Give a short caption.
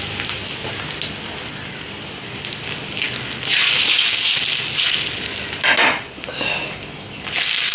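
Mustard seeds frying in hot coconut oil in a small iron pan.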